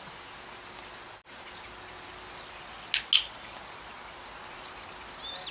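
A sharp double click, like the press and release of a training clicker, about three seconds in. Faint bird chirps in between.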